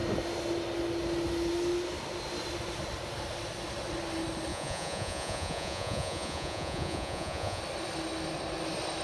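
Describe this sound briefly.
Boeing 767 airliner's twin jet engines running steadily as the aircraft rolls along the runway, a continuous rumble with a steady hum and whine.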